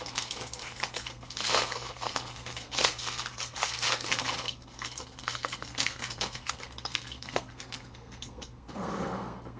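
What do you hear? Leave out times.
Trading card pack wrapper being torn open and crinkled by hand.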